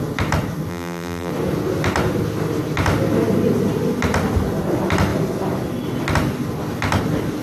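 Computer mouse button clicking, a sharp single click about once a second at uneven spacing, each click placing a vertex of a line traced in mapping software.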